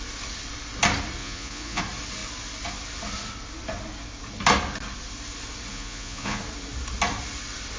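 Mushrooms, onions, garlic and herbs sizzling in a frying pan, with a utensil scraping and knocking against the pan as they are stirred: a steady sizzle broken by several sharp strokes, the loudest about four and a half seconds in.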